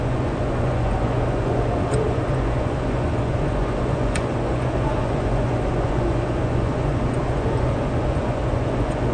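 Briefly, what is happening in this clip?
Steady low hum with a hiss over it, from running machinery, with a few faint ticks.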